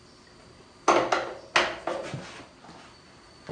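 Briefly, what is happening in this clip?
Wooden boards knocking and clattering as lumber is handled.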